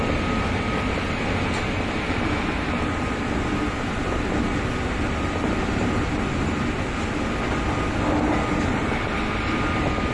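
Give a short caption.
Running noise inside a JR 203 series electric multiple unit motor car travelling at speed: a steady rumble of wheels on rail and traction motors.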